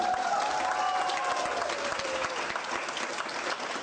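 Audience applauding, dense clapping throughout, with a voice calling out over it in the first two seconds or so.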